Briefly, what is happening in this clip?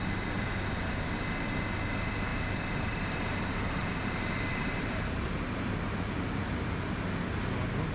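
Moscow Metro 81-775/776/777 train standing at a platform with its doors open.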